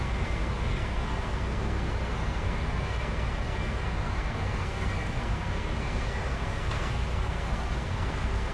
Wrocław Główny - main station ambience track1
Wrocław Główny main station, short snippet of station ambience, heard from a train window
(Sony PCM D50, Primo EM172)